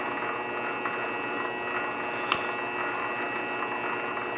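Grizzly G0768 benchtop metal lathe running at steady speed, a constant hum with several steady tones, while a paintbrush is held to the spinning bottle. A light click about two and a half seconds in.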